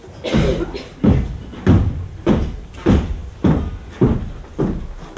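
Heavy, evenly paced footsteps on a stage floor, about nine thuds, roughly one every 0.6 seconds.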